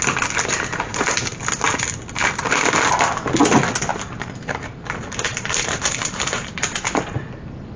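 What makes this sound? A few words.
snack wrapper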